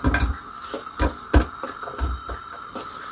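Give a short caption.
Pieces of sliced red onion dropped by hand into a non-stick frying pan, landing with faint, irregular soft taps.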